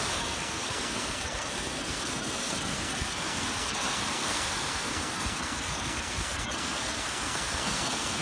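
Lake Huron surf: choppy, whitecapped waves breaking steadily on the beach, with wind on the microphone adding a low, fluttering rumble. The sound shifts abruptly near the end.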